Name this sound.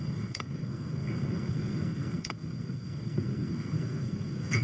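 mouse click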